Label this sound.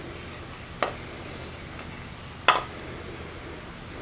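crankshaft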